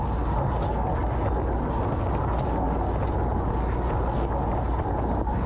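Dishwasher in its wash cycle, heard from inside the tub: water spraying and splashing steadily over the dishes and racks, with a low hum underneath.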